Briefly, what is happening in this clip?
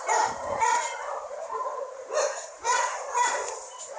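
Dog barking and yipping in quick, irregular bursts.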